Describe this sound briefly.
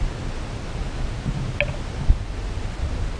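Underwater sound through a GoPro's waterproof housing.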